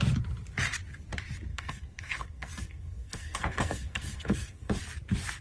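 Flat paintbrush brushing matte medium over a paper napkin laid on paper: faint, irregular soft scratchy strokes.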